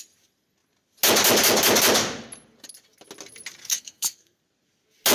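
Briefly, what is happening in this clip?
Arex Rex Delta 9mm pistol fired in three rapid strings of shots with echo from the indoor range, and a few single sharp clicks between the strings. This is a function test with +P hollow-point loads from three magazines: each string runs to slide lock, and the pistol feeds without a malfunction.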